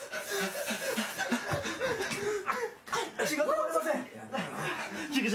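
Voices only: speech mixed with chuckling.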